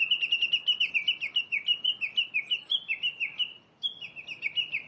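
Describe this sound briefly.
Japanese bush warbler (uguisu) calling.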